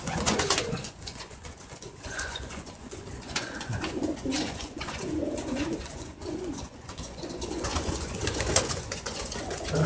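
Domestic pigeons cooing softly, with low wavering coos several times, among scattered faint clicks and rustles.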